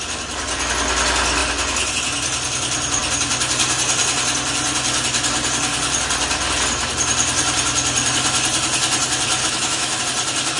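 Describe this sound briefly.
Metal-turning lathe running with a steady whine of its gears while an 8 mm drill is fed into the workpiece.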